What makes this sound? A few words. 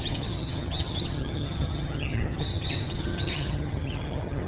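bird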